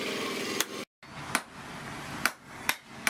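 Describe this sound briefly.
Hand hammer forging a glowing piece of rebar on a steel post anvil.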